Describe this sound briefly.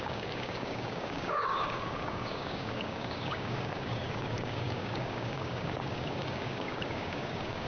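Steady rain falling.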